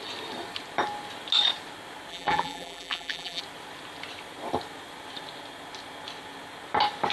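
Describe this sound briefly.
A metal spoon clinking and scraping against a ceramic baking dish and a metal bowl while scooping out food: about ten separate sharp clinks.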